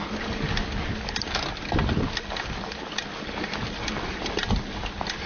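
Trek Slash 7 mountain bike riding down a dirt trail: tyres rolling over dirt and rock, with the chain and frame rattling in many sharp, irregular clicks. Wind rushes on the microphone throughout.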